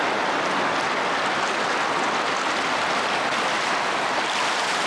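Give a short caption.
River water flowing and rippling steadily around a wading fisherman's legs. Several short splashes come through as a cast net is dragged through the shallows and hauled in by hand.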